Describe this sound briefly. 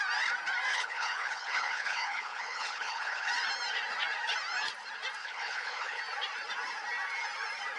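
A large flock of birds calling all at once, a dense chorus of many overlapping harsh, honking calls.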